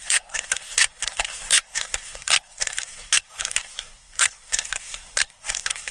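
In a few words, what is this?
air pistol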